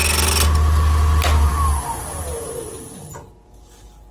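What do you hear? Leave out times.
Wood lathe running with a steady motor hum while a gouge cuts the spinning off-center spindle.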